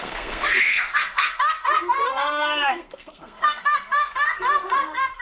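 A giant water-filled latex balloon bursts with a sudden pop about a quarter second in, and water gushes out across the tiles. Loud laughter follows and goes on in repeated bursts.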